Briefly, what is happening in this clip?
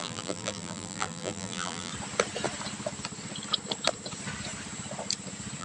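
Close-up mouth sounds of a person chewing and biting cooked octopus: irregular wet smacks and clicks of lips and teeth, over a low steady hum.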